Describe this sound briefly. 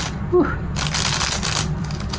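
Resin diamond-painting drills pouring and rattling off a plastic diamond tray: a dense patter of tiny plastic clicks in two spells.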